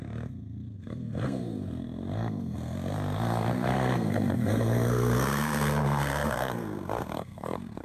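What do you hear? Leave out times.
190cc Welsh Pit Bike's single-cylinder engine being ridden hard.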